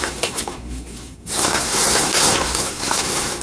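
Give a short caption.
Plastic bags and snack packaging rustling and crinkling in irregular bursts as someone rummages through them by hand, with light clicks and knocks of packages being handled.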